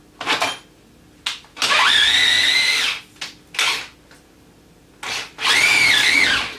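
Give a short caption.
Festool TI 15 cordless drill boring into a timber post with an auger bit: three long runs of motor whine that bends up and down in pitch under load, and many short trigger bursts in between.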